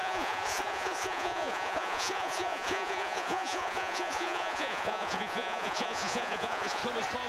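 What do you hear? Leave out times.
Football stadium crowd singing.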